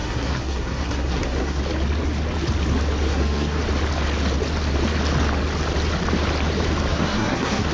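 Water rushing and splashing along a boat's side as a golden dorado is held in the river current to revive it, over a steady low rumble.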